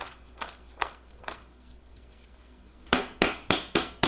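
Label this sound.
baking tray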